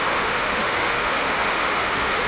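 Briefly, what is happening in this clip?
Steady rain falling, an even hiss.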